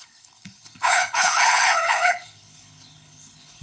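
A rooster crowing once, a loud call lasting about a second and a half.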